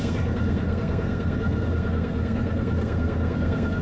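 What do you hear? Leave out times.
Isuzu KC-LV bus's V8 diesel engine idling steadily while the bus stands still, heard from inside the cabin.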